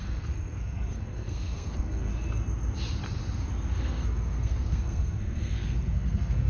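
A steady, thin high-pitched drone, of the insect-chirr kind, over a low rumble of handling noise, with a faint brief rustle about two and a half seconds in.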